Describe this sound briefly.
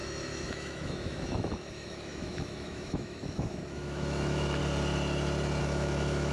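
Engine running steadily, a low hum of several even tones.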